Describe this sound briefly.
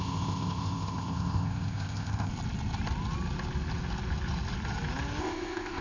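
Electric motor and propeller of a Top Flite P-40 RC model plane whining, the pitch gliding up and down with the throttle.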